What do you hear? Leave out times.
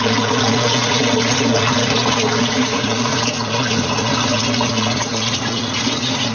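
Aquarium water pump pushing water out through a hose nozzle: a steady rush of water and bubbling over a constant low hum.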